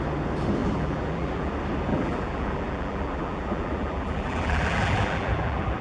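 Diesel-electric locomotive running light at shunting speed, heard as a steady low engine rumble mixed with road traffic noise, with a brief hiss swelling about four and a half seconds in.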